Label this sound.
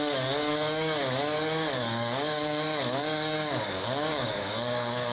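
chainsaw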